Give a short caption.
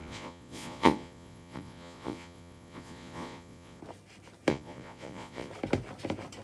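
Silicone spatula folding whipped egg-white meringue into beaten egg yolks in a bowl: faint wet squelches with irregular scrapes and taps of the spatula against the bowl.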